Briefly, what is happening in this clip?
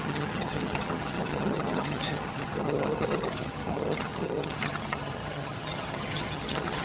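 Riding noise of a bicycle on a paved trail: a steady rumble of wind on the microphone and tyres on the pavement, with scattered clicks and rattles from the bike.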